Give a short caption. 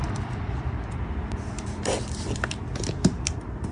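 Dish soap poured over a block of gym chalk on a ceramic plate: scattered small wet ticks and crackles.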